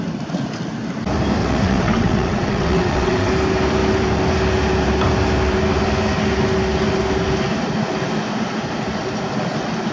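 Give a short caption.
Excavator's diesel engine and hydraulics working under load while wet earth and stones spill from its bucket into a dump truck's bed.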